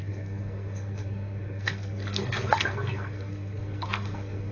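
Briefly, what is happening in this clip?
Bathwater sloshing and splashing in a tub as canvas high-top sneakers are moved through it by hand and on the feet.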